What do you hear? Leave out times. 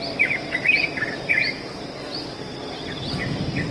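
Tropical outdoor ambience: insects chirring steadily.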